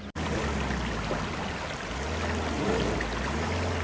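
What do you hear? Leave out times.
Off-road SUV's engine running while the vehicle is stuck in mud.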